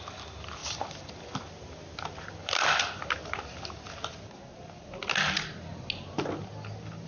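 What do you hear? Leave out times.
Paper rustling and pages being turned in a ring binder, with light scattered clicks from handling desk items.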